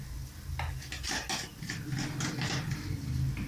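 Mustard seeds popping and spluttering in hot oil with spices during tempering: a run of sharp irregular pops that comes thicker from about half a second in, over a low steady hum.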